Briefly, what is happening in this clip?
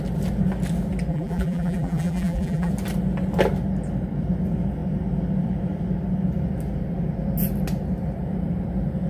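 Steady low background hum.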